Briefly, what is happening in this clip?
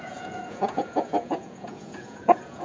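Aseel rooster clucking.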